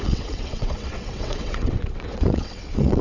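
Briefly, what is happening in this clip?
Mountain bike riding fast down a rough dirt singletrack: a steady low rumble of wind on the bike-mounted camera's microphone and tyres on dirt, with frequent irregular knocks and rattles as the bike hits roots and rocks.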